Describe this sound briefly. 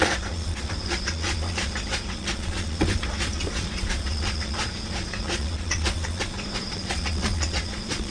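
Close mouth sounds of someone eating raw vegetables: chewing herb leaves and biting and crunching a raw cucumber, with scattered sharp crunches.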